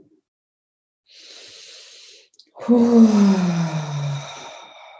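A woman breathes in softly, then lets out a long, breathy voiced sigh that falls in pitch and fades away.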